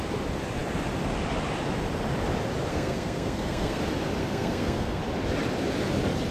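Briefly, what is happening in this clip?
Sea surf breaking and washing over shoreline rocks, with wind buffeting the microphone. The rush of water swells brighter several times as waves break.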